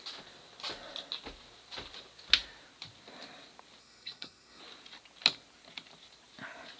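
Footsteps and small clicks and knocks on a wooden floor as someone walks through rooms, with two sharper knocks nearly three seconds apart.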